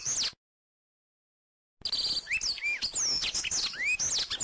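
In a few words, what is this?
birdsong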